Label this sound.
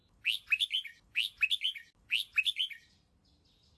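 bulbul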